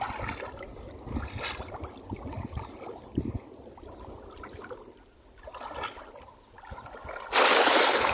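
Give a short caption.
Water sloshing and splashing as people wade through thigh-deep floodwater and push bamboo plunge-basket fish traps down into it. The splashes come irregularly.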